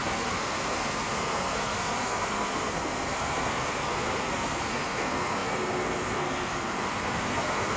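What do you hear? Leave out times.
Steady wash of traffic noise from a busy multi-lane expressway.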